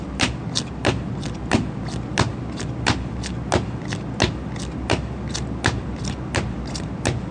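Rigid plastic card holders clicking against each other as trading cards are flipped through one at a time: sharp clicks about one and a half times a second, with fainter ticks between, stopping shortly before the end.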